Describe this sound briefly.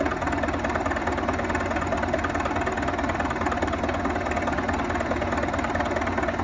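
Early Holt Caterpillar crawler tractor's engine running steadily at an even speed, with a rapid, regular beat of firing strokes.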